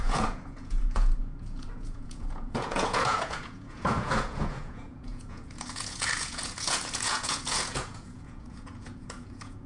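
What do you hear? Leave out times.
Upper Deck hockey card packs being torn open and their wrappers crinkled, with cards and a cardboard blaster box handled. Irregular crackles and rustles throughout.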